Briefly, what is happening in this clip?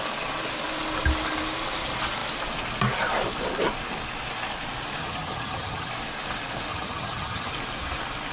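Steady faint sizzle of a just-cooked asparagus stir-fry in the hot pan.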